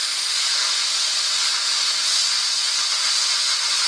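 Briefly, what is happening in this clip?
Plasma cutter cutting a steel flat bar.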